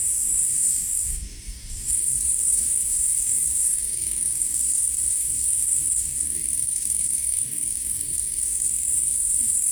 Cvrčci na louce nad Václavicemi